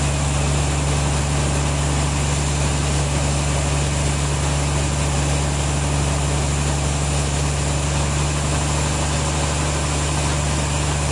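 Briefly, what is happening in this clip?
Sawmill machinery running with a steady, even hum that holds one pitch.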